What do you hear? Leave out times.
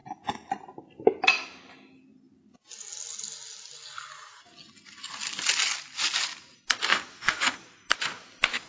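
Kitchen prep sounds: plastic cling film crinkling as it is pulled and stretched over a bowl, with several sharp clicks, set among scattered soft taps of utensils and dishes.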